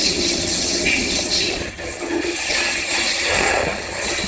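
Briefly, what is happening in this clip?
Water from a bathtub mixer tap rushing steadily into a bathtub as the bath is filled.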